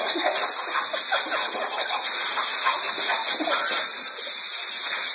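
Compressed air hissing steadily from an air compressor's blow nozzle, a continuous high-pitched hiss.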